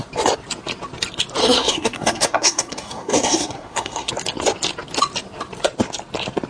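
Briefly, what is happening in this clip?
Close-miked eating sounds of a man chewing spicy braised fish: a dense, irregular run of wet mouth clicks and smacks.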